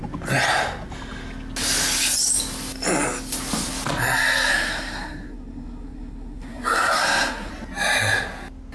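A man breathing hard in a series of gasps and breaths, about seven of them, with a faint steady hum underneath.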